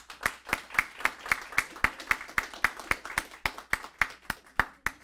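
Audience applauding, with one set of sharp claps standing out at about four a second over lighter clapping.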